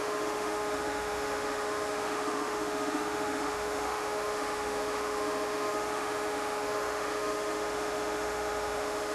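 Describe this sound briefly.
A machine running steadily with a humming drone made of several steady tones.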